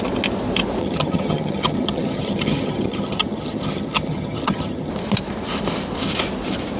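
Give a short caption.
Hands working a car seat's fabric cover and its plastic edge strip.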